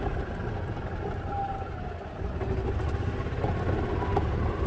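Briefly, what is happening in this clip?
Golf cart being driven over a dirt and gravel lot.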